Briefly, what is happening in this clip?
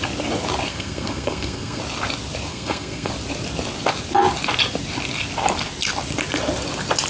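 A person eating close to the microphone.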